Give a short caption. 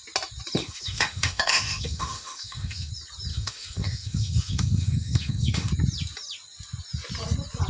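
Hands mixing rice on steel plates, with a few sharp clinks of the metal dishes and a low rumble that comes and goes. Behind it, chicks peep without pause in many short, high, falling chirps.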